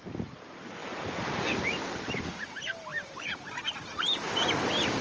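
Ocean surf washing on a beach, swelling through the middle, with a flurry of short, high bird calls over it.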